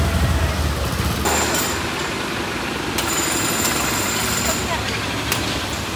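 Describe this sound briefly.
Street noise of traffic and background voices.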